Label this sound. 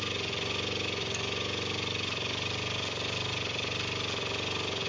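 tube bender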